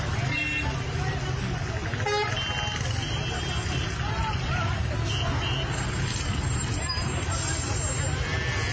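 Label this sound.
car horn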